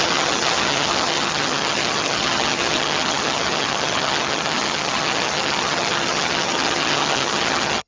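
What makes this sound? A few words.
ambient noise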